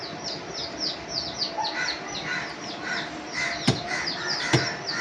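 Small birds chirping continuously, a quick run of short, high, falling notes about three or four a second. Two sharp knocks sound about three and a half and four and a half seconds in.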